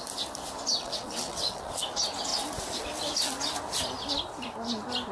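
Small birds chirping, short high notes repeated a few times a second.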